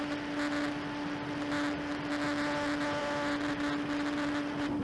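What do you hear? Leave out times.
Electric motor and propeller of a Top RC Lightning glider running at a steady high pitch under full power during the climb.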